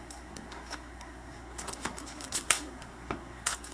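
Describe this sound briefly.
Irregular small clicks and taps of metal standoffs and tiny screws against a clear acrylic case panel as they are fitted by hand, over a steady low hum.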